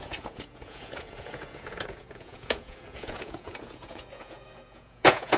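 Cardboard packaging and a paper manual being handled and set down on a desk: light rustling with occasional taps. Near the end comes a louder cluster of knocks as the box is moved.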